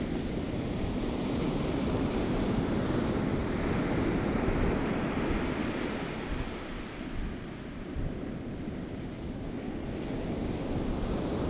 Soundscapes > Nature
Ocean Waves Crashing on the Coast of Big Lagoon, Redwoods
Roaring ocean waves splashing on a gloomy grey afternoon on the Redwoods Coast of Northern California